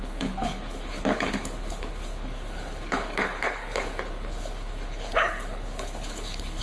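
Cavalier King Charles spaniel puppies giving a few short, high barks and yips while playing, three of them in quick succession about three seconds in.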